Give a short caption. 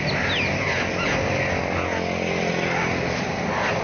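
Caged black-throated laughingthrush calling in short gliding whistles and repeated notes, over the steady drone of an engine running.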